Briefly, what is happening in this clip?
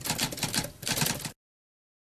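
Typewriter typing.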